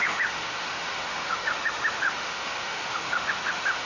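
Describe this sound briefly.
Lesser cuckoo (hototogisu) singing.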